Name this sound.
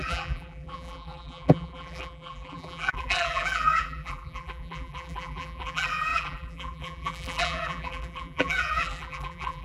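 chicken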